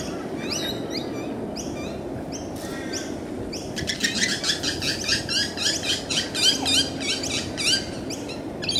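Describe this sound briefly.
Birds calling.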